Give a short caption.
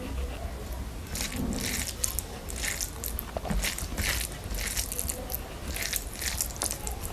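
Fingers mashing and mixing cooked rice into fish curry on a steel plate: many short, irregular soft wet clicks and squelches.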